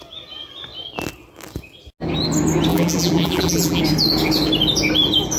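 Small birds chirping, faint at first; about two seconds in, the sound cuts abruptly to a louder stretch of dense chirping over a steady low hum.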